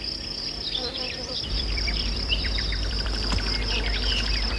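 Summer field ambience: insects keep up a steady high buzz with many short chirps scattered over it. A low hum comes in about a second in.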